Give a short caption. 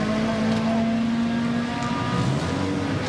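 Drag-racing car engines at full throttle.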